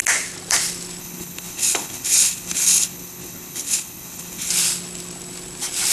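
Three sharp hand claps in quick succession, then short whirs and finally a rising whir from a small Lego WeDo motor spinning a Lego plate, its speed set by how loud the sound reaching the laptop's microphone is.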